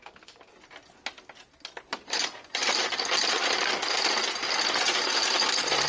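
A few light clicks, then from about three seconds in a steady, fast mechanical rattling.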